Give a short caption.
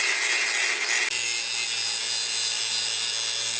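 Electric angle grinder running under load with an abrasive disc pressed into a steel leaf-spring axe blank: a steady high whine over a harsh grinding hiss.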